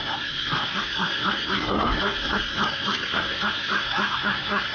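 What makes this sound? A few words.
duck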